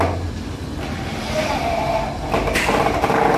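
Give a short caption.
Corded electric drill driving screws into a uPVC window frame to fit the lock keeps, running in three short spurts, the last the loudest, with a sharp click between the first two.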